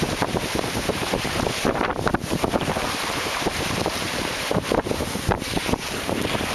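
Wind buffeting the microphone in uneven gusts over the rush and splash of a small sailboat's bow wave breaking along the hull in choppy water.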